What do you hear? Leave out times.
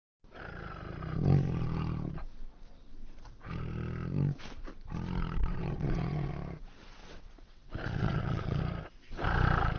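Tiger roaring repeatedly: a run of deep roars in close succession.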